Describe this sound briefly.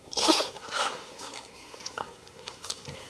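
A person eating noodles from a cup with chopsticks, close to the microphone.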